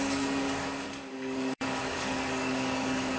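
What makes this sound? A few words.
electrical hum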